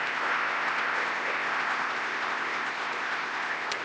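Audience applauding steadily, interrupting the speech.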